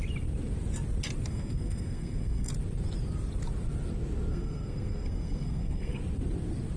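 Outdoor riverbank ambience: a steady low rumble with a thin, steady high-pitched tone over it, a few faint bird chirps, and two sharp clicks about one and two and a half seconds in.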